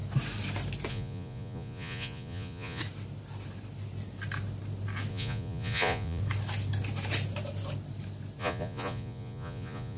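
Cardboard box of a McDonald's promotional glass being handled and opened, with scattered rustles and scrapes and one sharp click about six seconds in. A steady low hum runs underneath.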